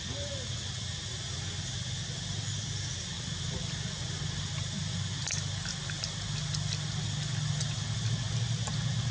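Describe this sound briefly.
Steady background noise, a low hum under a high hiss.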